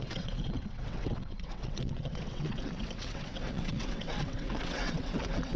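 Hurried footsteps through long grass with handheld-camera rustle and knocks, and wind on the microphone.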